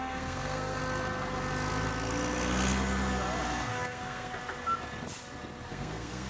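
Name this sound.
truck engine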